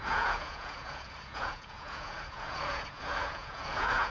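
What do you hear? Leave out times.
Hexapod (six-degree-of-freedom) motion platform of a closed flight simulator working.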